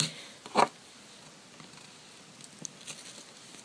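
A plastic nail-stamping scraper pulled across a metal stamping plate: two short scrapes in the first second, then only faint small ticks of handling.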